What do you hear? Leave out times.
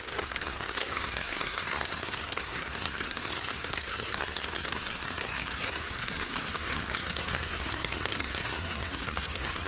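Steady rain falling, an even hiss.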